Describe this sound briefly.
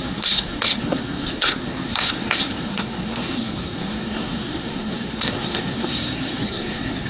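A metal spoon clinking and tapping against a stainless steel tray and the fish as it packs in the stuffing.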